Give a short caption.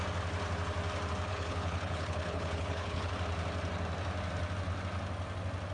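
Kubota SR40 combine harvester's diesel engine running steadily with a low drone while the machine cuts and threshes rice.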